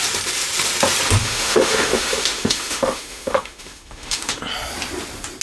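Plastic bubble wrap crinkling and rustling as hands dig through it in a cardboard box. About halfway through the crinkling thins out, leaving a few sharp clicks and clinks as two padlocks with their keys are lifted out and handled.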